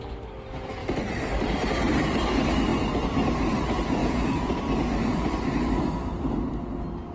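Kintetsu electric train passing: rail and wheel noise swells in about a second in, stays loud for several seconds, then starts to fade near the end.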